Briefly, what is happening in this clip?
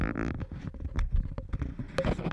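Cloth rustling and shuffling of a seated person shifting position, loud and close on a headset microphone, with scattered small knocks.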